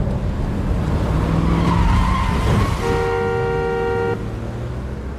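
A car rushing close with a swelling whoosh and a brief tyre squeal, then a car horn sounding steadily for just over a second before cutting off abruptly.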